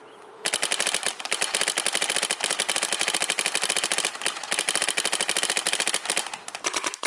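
Paintball marker firing a rapid, steady string of compressed-air shots, with a brief break near the end.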